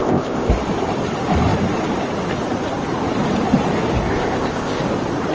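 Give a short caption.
Steady rush of moving water, with a couple of faint knocks.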